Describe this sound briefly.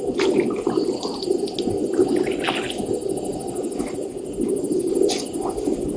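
Elephants drinking at a waterhole: short splashes and drips of water from their trunks over a steady low hum.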